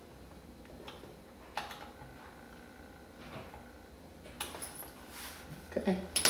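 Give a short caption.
Plastic hard-drive bay cover being fitted onto the underside of a laptop: scattered light clicks and taps of plastic on plastic.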